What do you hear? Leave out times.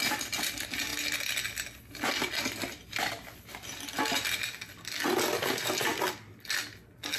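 Candies rattling and clattering inside a candy jar as it is shaken, in bursts of rapid clicks with short pauses between them.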